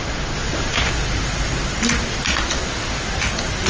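Slow, uneven keystrokes on a computer keyboard as a short code is typed in, one key at a time.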